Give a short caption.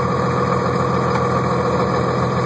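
2011 Freightliner M2 106's 6.7 Cummins ISB diesel idling steadily at about 800 rpm, still cold shortly after a cold start, heard from inside the cab.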